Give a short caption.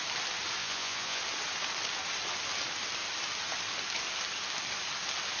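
Steady rain falling, an even hiss scattered with the ticks of single drops.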